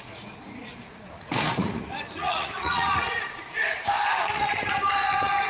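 A single sharp bang about one and a half seconds in, followed by loud shouting voices with long held calls.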